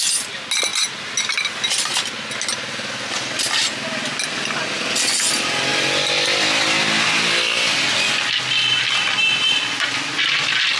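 Quick, sharp clinks and taps of a street vendor's utensils, then a motor vehicle's engine going by, its pitch rising and falling, from about five and a half to nine and a half seconds in.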